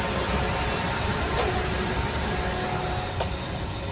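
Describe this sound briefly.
Steady low engine rumble inside a ferry's enclosed steel car deck.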